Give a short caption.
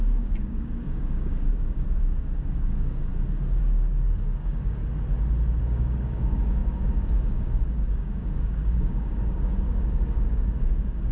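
A car driving along a road: a steady low rumble of engine and tyres that swells and eases slightly as it goes.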